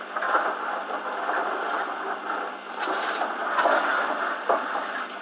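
Dark malt-extract wort poured from a stainless steel pot into a plastic fermenter bucket, the last of it then scraped out of the pot with a wooden spoon; a sharp knock about four and a half seconds in, and the sound dies down near the end.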